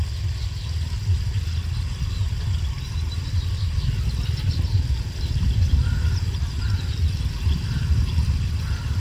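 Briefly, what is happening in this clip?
Wind rumbling on the microphone outdoors.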